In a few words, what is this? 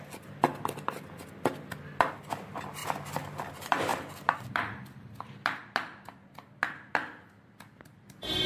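chopping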